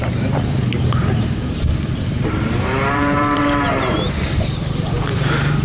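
A cow mooing once: a single drawn-out call that rises and then falls in pitch, starting about two and a half seconds in and lasting nearly two seconds, over a steady low hum.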